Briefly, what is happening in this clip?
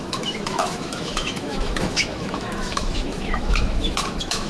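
Pickleball rally.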